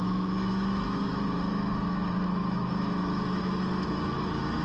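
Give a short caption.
Superstock stock car engine under hard throttle, heard from inside the cockpit, running loud and steady with its pitch rising and falling through the corners.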